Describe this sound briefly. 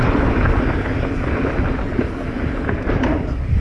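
Wind buffeting the microphone of a camera on a mountain bike riding fast down a dirt trail, over a steady low rumble of the tyres on the dirt. The noise drops briefly a couple of times.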